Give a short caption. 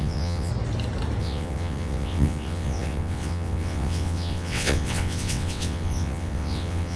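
Garden birds chirping and calling: many short calls, one after another, over a steady low background noise.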